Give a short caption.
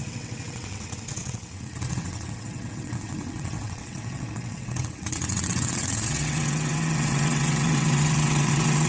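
Rapid Spezial single-axle tractor engine running at a low idle.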